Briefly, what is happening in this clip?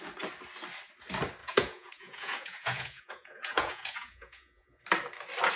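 Packaging being handled: a moulded insert lifted out of a cardboard box and cables moved about inside it, heard as a string of short rustling, clattering bursts.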